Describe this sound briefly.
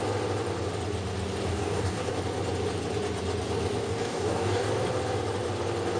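1970 BRM P153 Formula 1 car's 3-litre V12 idling in a stationary car, its engine speed dropping and picking up slightly a few times.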